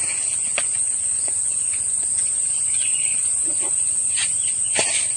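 Steady high-pitched insect drone, with a few sharp clicks.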